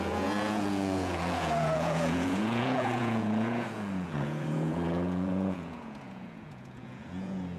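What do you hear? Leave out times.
Škoda Fabia rally car's engine revving hard, its note swinging up and down again and again through gear changes and lifts. After a break the engine runs steadier.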